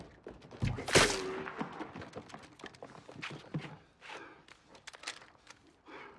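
Footsteps and scattered small knocks on hard ground, with one loud sharp bang about a second in that leaves a brief metallic ring.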